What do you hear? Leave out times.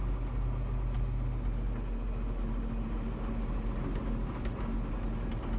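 John Deere 4430's six-cylinder turbocharged diesel running steadily, heard from inside the tractor cab while driving.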